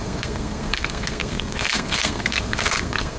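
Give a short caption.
Plastic Rubik's Cube layers being twisted by hand: an irregular run of quick clicks and clacks, often several in fast succession.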